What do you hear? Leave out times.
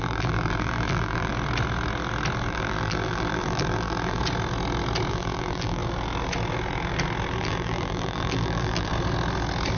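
Do-nothing machine running: an electric motor and gearbox turning steel shafts through roller chains, a link belt and bevel gears, giving a steady mechanical whir and hum.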